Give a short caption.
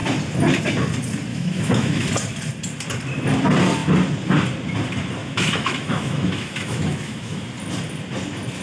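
ED4M electric commuter train in motion, heard from inside the carriage: a steady low running noise from wheels on rails, broken by irregular knocks and rattles.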